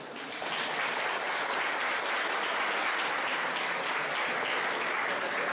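Audience applauding, building up over the first second and then steady.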